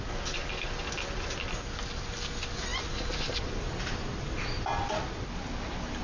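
Kitchen handling sounds: scattered light clinks and taps of utensils and dishes, with one louder ringing clank about four and a half seconds in.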